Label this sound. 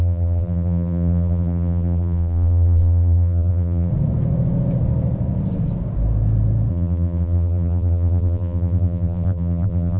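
truck engine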